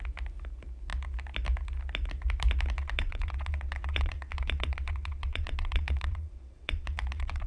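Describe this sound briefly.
Fast continuous typing on an MW65 custom mechanical keyboard with JWK Quartz v2 linear switches lubed with Krytox 205g0, Poron foam in the case and plate, and Soya Milk keycaps. A single knock comes before it.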